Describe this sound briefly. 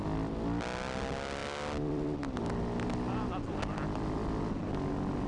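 Husqvarna 701 supermoto's single-cylinder engine pulling along an open road, its pitch rising and falling as the rider works through the throttle and gears.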